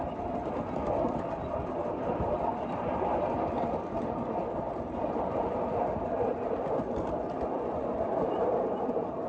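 5-inch gauge Maxitrak GWR 94xx pannier tank steam locomotive running along the track, heard from the riding truck just behind it: a steady, loud running noise of the engine and its wheels on the rails.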